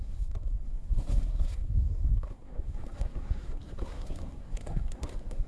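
Strong wind buffeting the microphone in a constant low rumble, with water splashing as a hooked redfish thrashes at the surface beside the kayak.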